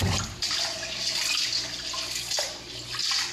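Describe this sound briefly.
Kitchen tap running into a stainless steel bowl while raw chicken pieces are rinsed and rubbed by hand, with splashing.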